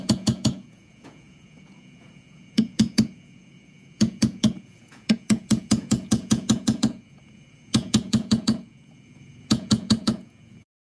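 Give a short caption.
Small steel setting punch tapped with a small hammer to push a ring's prongs down over a cat's eye cabochon.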